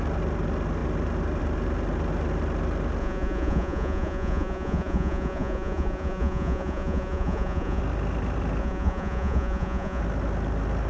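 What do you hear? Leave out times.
Ford LGT 165 garden tractor engine running steadily under load, driving a two-stage snowblower through deep snow.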